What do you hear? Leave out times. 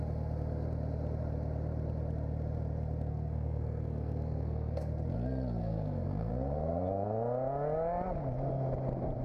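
Motorcycle engine and exhaust idling steadily at a stop.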